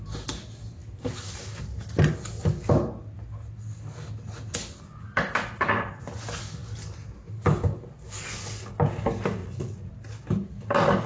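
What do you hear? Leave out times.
Cardboard packaging of an action camera being opened and handled: irregular taps, clicks and short scraping or rustling noises, a dozen or more through the stretch.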